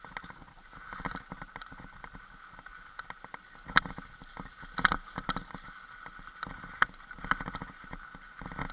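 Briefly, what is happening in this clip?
Irregular knocks, bumps and rattles from a moving body- or bike-mounted action camera travelling along a snowy forest trail, over a faint steady hiss.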